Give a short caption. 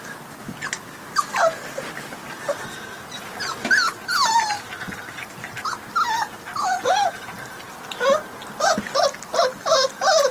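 Four-week-old puppies whimpering and whining.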